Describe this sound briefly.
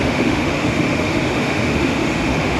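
Waterfall pouring into a plunge pool: a loud, steady rush of water.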